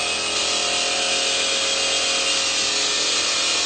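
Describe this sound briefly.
The large diamond disc of a movable bridge saw cutting through a stone slab, with a steady grinding hiss over the even hum of the blade motor.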